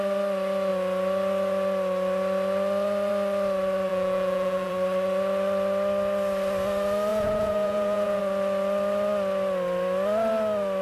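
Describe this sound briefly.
FPV racing drone's brushless motors and propellers whining steadily.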